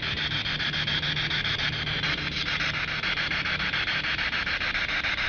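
Handheld spirit box radio scanning through stations: a steady hiss of static, chopped into rapid short fragments as it sweeps the band.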